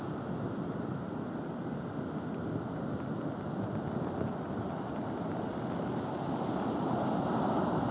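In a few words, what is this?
ocean waves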